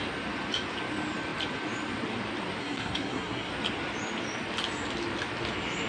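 Scattered sharp clicks and crunches of people biting and chewing raw sour fruit slices, over a steady background hiss. The loudest click comes about half a second in.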